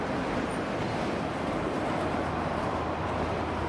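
Freight train rolling past: a steady, even rumble of wheels on rail, with a low hum coming in about halfway through.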